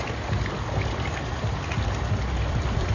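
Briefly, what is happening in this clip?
Steady splashing and trickling of water, with a low rumble underneath and small scattered ticks.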